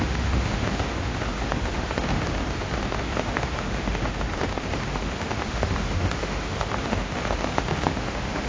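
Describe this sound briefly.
Steady rain: an even hiss with many sharp, close drop hits scattered through it. A low rumble comes and goes underneath.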